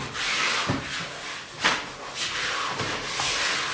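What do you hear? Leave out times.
Self-adhered flexible window flashing (sill wrap) being handled, peeled and pressed down around a window sill: bursts of crackling and rustling, with scattered knocks.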